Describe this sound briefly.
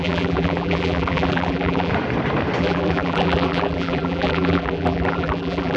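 Express passenger train running fast, heard from an open coach door: a steady rumble of wheels on rail, with clattering over rail joints and points.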